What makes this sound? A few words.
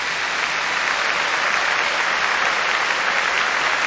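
applause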